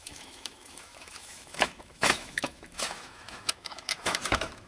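A string of sharp clanks and rattles from a wire-mesh poultry cage's metal latch and door being worked by hand while closing the hens in, the louder knocks coming from about two seconds in.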